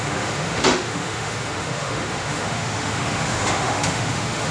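Wooden spoon stirring chicken pieces in a stainless steel pot, with one sharp knock about half a second in and a couple of light taps later, over a steady low hum.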